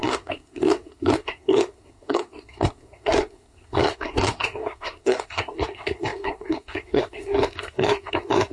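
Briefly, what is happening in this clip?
Close-miked mouth sounds of eating.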